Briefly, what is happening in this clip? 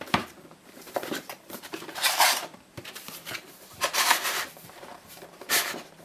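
Cardboard graphics-card packaging being handled: a plain brown inner box sliding out of a printed outer sleeve, with several scraping swishes of cardboard on cardboard and small knocks of the box in the hands.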